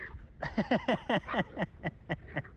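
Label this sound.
puppy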